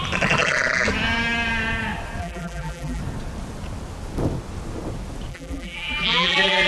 Beselich, Niedertiefenbach - sheep-run at night
meadow with sheep near forest, night ambience
(Sony PCM D50)
Germany, July 2012